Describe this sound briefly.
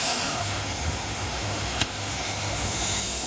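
Oxy-acetylene torch.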